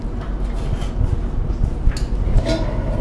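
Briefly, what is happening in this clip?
A metal spoon clinking and scraping against a steel pot as cooked rice is stirred.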